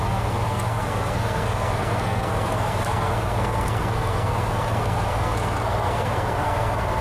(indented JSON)
{
  "title": "Wik, Kiel, Deutschland - Ship on Kiel Canal passing right to left",
  "date": "2016-08-31 19:58:00",
  "description": "Ship on Kiel Canal passing right to left, some birds and waves following the ship, distant train crossing a bridge\nZoom H6 recorder, MS capsule",
  "latitude": "54.37",
  "longitude": "10.09",
  "altitude": "5",
  "timezone": "Europe/Berlin"
}